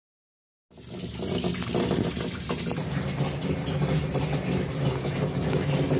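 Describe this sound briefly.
innoQ semi-automatic washing machine running its wash: the motor hums while the pulsator churns water in the tub. The hum drops away and comes back a few times.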